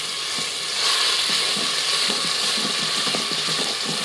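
Minced garlic sizzling in hot rendered chicken fat and oil in a stainless steel Instant Pot inner pot, with a wooden spoon scraping and stirring it around the bottom. The sizzle swells about half a second in and then holds steady.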